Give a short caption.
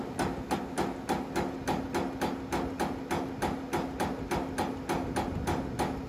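CNC electric servo turret punch press punching sheet metal.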